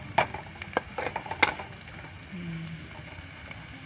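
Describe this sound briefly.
Metal spatula scraping and clacking against a steel wok as small shrimp are stir-fried, over a steady sizzle.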